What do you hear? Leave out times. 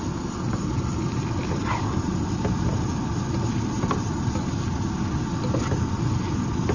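Chopped onions and tomatoes sizzling in oil in a frying pan, stirred with a plastic spatula that scrapes and taps the pan now and then, over a steady low rushing noise.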